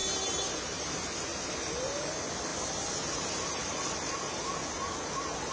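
Steady hiss of heavy rain falling. A brief tone sounds at the very start, and a row of faint short chirps, about three a second, runs through the middle.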